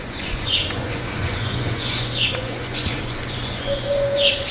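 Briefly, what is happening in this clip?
Garden birds chirping, many short falling chirps repeated throughout, with a lower held call a couple of times.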